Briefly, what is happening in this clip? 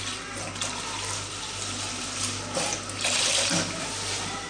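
Milk pouring steadily from a carton into a metal pan of pastry-cream powder.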